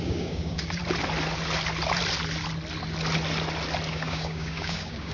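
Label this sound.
sea waves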